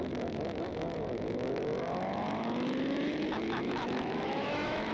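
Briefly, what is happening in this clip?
Several motorcycle engines accelerating hard together, each climbing in pitch and dropping back at every gear change, the notes overlapping.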